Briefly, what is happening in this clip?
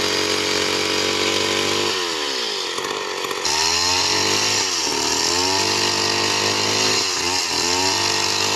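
Stihl MS 070 two-stroke chainsaw ripping lengthwise along a log.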